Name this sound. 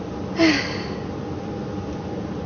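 sigh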